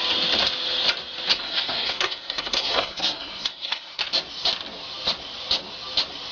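A printer running, with sharp clicks repeating about two or three times a second over a steady whirring hiss.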